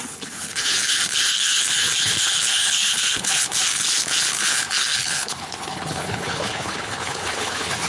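Water rushing and splashing beside a trolling boat as a hooked coho salmon is brought into a landing net. A loud hiss sets in about half a second in and eases off a little past halfway, with a few sharp splashes or knocks in it.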